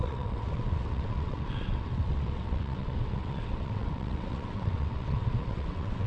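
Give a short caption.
Wind from a paraglider's forward flight buffeting the action camera's microphone, a steady low rumble.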